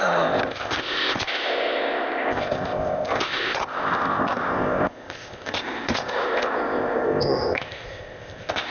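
Skateboard wheels rolling on a smooth concrete floor, broken several times by sharp clacks of the tail popping and the board slapping back down as flatground tricks are tried.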